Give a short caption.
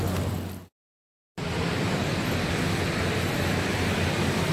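Street ambience of road traffic and indistinct background voices, in several short stretches separated by brief silent cuts.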